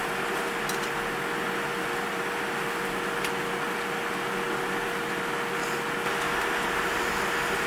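Cabin noise of a Boeing 787-9 airliner taxiing: a steady rushing hum from the engines and air conditioning, with a steady whine held on one pitch.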